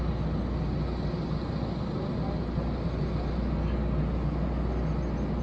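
Steady outdoor background noise: a constant low rumble with a faint hiss and no distinct events.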